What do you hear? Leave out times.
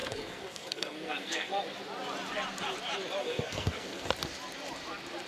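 Footballers shouting to one another across an open pitch, with a few sharp thuds of the ball being kicked.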